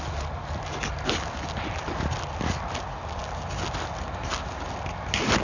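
Low steady hum from the sound system, with faint scattered ticks and knocks.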